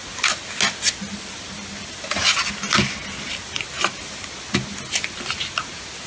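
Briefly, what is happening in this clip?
A sheet of origami paper being folded and creased by hand on a table: quiet, scattered crisp crinkles, clicks and brushing sounds of paper, some coming in short clusters.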